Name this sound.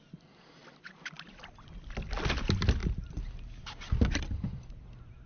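fish splashing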